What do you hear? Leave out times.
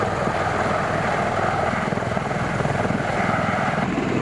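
Bell Boeing MV-22B Osprey tiltrotor's two proprotors and turboshaft engines running steadily as it flies and hovers with an external sling load.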